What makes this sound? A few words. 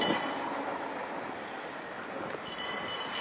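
tram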